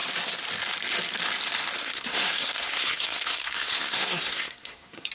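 Clear plastic parts bag crinkling as hands rummage through it and pull out a nut, thinning to a few light clicks near the end.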